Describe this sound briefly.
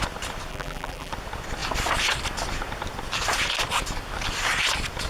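Pages of an old book being turned by hand.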